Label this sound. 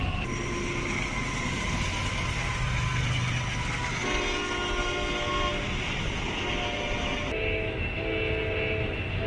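train horn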